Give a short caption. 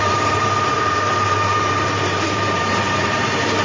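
Electric-driven 4 m³ vertical TMR feed mixer running steadily: a constant mechanical hum with a steady whine over it.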